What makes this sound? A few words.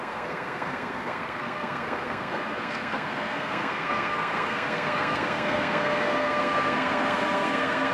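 electric train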